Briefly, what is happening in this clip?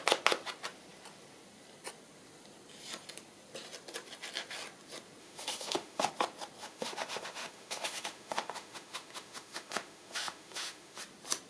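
Ink being rubbed along the edges of a paper craft piece: runs of quick, dry scratchy strokes with short pauses between.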